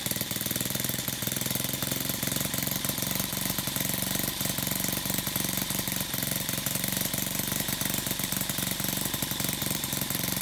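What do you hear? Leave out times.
Model single-cylinder T-head marine engine, 1/2-inch bore by 3/4-inch stroke, running steadily with a fast, even stream of rapid clicks and clatter.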